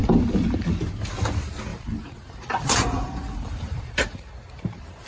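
Handling and movement noise as someone gets out of a 1969 Ford F100's cab, with a sharp clunk of the cab door about two and a half seconds in and a lighter knock a second later.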